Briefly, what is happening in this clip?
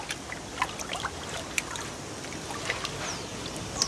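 Water dribbling and splashing around a small rowing boat as its oars dip and pull.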